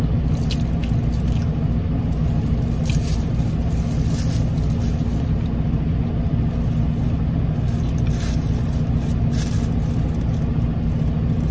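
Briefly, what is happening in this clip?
Steady low rumble of a parked car's idling engine heard inside the cabin, with faint short rustles and chewing sounds a few times.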